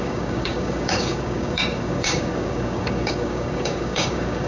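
Metal spoon clicking against a saucepan while stirring melting white chocolate: a handful of light, irregular clicks.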